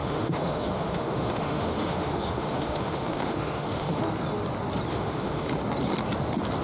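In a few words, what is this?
leaves rustling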